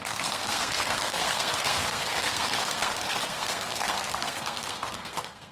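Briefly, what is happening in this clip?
Audience applauding.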